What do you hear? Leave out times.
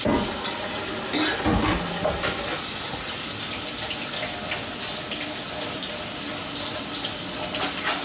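Tap water running over cooked spaghetti in a colander at a kitchen sink, with a couple of knocks of the colander or pot.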